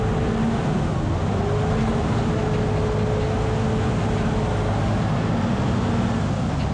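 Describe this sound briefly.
Crawler dozer's diesel engine running loud and steady, heard from inside the screened cab.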